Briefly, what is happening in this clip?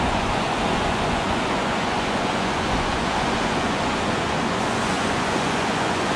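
Ocean surf washing steadily onto a sandy beach.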